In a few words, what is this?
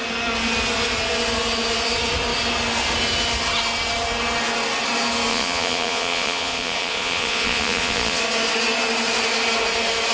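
kart engine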